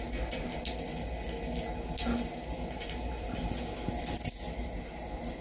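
Water running faintly from a bathroom sink tap, with small scattered drips and splashes. About four seconds in there is a short high squeak.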